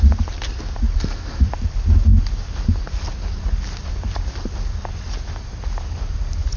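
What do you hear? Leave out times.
Footsteps walking across mown grass: an irregular run of soft, low thuds.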